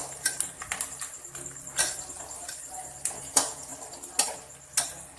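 Metal spatula clinking and scraping against a metal kadhai while onions are stirred in oil: irregular sharp clicks and scrapes, about one a second.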